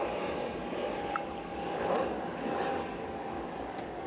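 Road traffic: a car passing by, its tyre and engine rush swelling about two seconds in and easing off again, over a steady faint tone.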